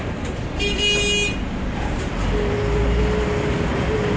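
Volvo bus under way, heard from inside near the front: a steady low engine rumble. About half a second in comes a short, high-pitched beep lasting under a second, and a steady whine sets in near the middle.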